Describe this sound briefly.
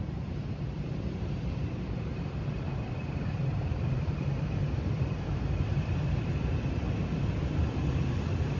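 Steady city road traffic.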